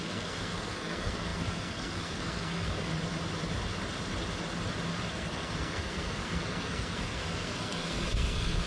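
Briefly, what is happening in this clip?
Steady background drone.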